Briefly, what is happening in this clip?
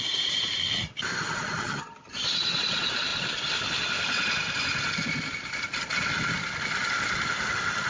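A turning tool cutting into wood spinning on a large wood lathe: a continuous noisy cut with a high whine that shifts in pitch, broken by many short gaps.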